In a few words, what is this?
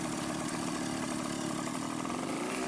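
motorcycle engine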